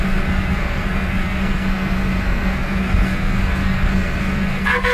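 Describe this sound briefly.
A diesel bus engine runs steadily, heard from the driver's cabin.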